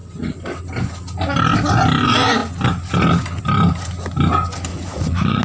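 White pigs squealing: a long loud squeal about one and a half seconds in, a few short ones after it, and another loud squeal near the end.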